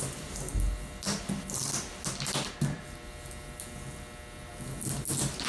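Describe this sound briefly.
Clear transfer tape being peeled slowly back off a freshly applied decal.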